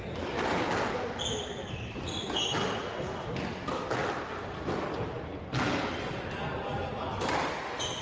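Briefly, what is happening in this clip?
Squash rally.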